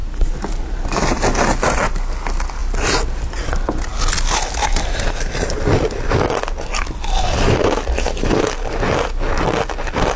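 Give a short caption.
Ice topped with matcha powder being bitten and chewed.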